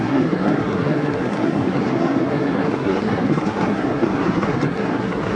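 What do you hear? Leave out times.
Airliner cabin noise on landing: the jet engines and rushing air make a steady, loud din as the plane touches down and rolls out along the runway with its spoilers raised.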